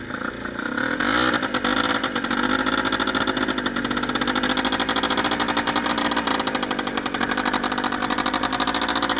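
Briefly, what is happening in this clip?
Quad bike (ATV) engine running as it is ridden over snow, its pitch rising and falling with the throttle.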